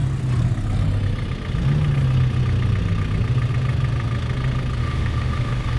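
Engine of an off-road 4x4 running steadily at low revs, its pitch stepping up slightly about one and a half seconds in.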